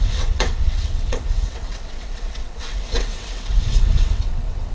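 Paper towel rubbing and wiping over an engine's cylinder-head intake mating surface, with a few faint clicks over a low rumble.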